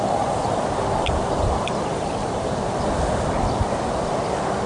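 Open-air background ambience: a steady hiss, with two short high chirps a little over a second in and a few soft low thumps.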